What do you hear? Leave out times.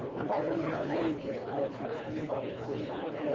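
Several people talking at once: indistinct, overlapping chatter with no single clear voice.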